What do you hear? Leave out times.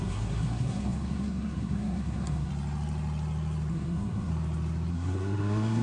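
Engine of an engine-swapped Suzuki Jimny off-roader revving up and down over and over as it crawls up a rocky, muddy trail.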